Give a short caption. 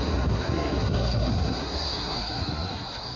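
Melbourne E-class tram passing close by.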